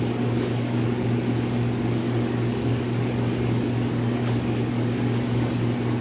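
Steady low electrical hum from workshop equipment over a constant hiss, with a few faint light scrapes or taps.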